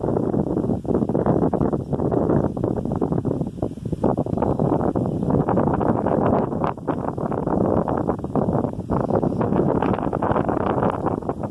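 Strong wind buffeting the microphone: a low, gusty rumble that keeps swelling and easing.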